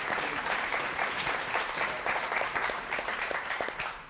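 Audience applauding: many hands clapping in a dense patter that thins out near the end and then stops.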